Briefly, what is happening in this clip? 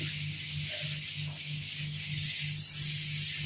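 A cloth wiping chalk off a chalkboard.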